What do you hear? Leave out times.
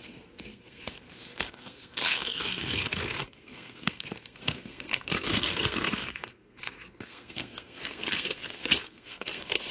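Wrapping paper being crumpled and torn by hand as a parcel is unwrapped: continuous irregular crinkling, with louder rips now and then.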